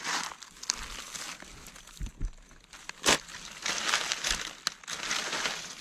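Dry leaf litter rustling and crinkling in bursts under gloved hands clearing it away, with a few sharp clicks, the loudest about three seconds in.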